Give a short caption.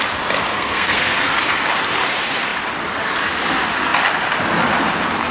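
Ice hockey in play: skate blades scraping the ice under a steady hiss, with a string of sharp clacks from sticks and puck.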